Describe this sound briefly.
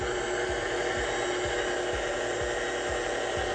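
KitchenAid tilt-head stand mixer running on low speed, whisking a thin mix of water and meringue powder.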